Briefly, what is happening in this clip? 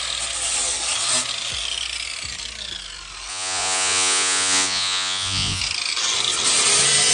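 Electric angle grinder with a sanding disc, running as it sands the edge of a speaker cutout in a wooden subwoofer box.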